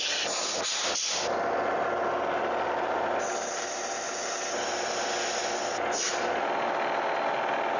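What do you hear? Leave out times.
Milling machine spindle running at about 2000 RPM, with an end mill cutting a slot in an aluminium plate.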